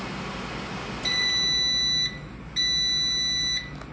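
GoWise USA 3.5-quart air fryer sounding its end-of-cooking alarm as the timer runs out: two long high beeps of about a second each, half a second apart, and a third starting at the end. A steady low hum runs underneath.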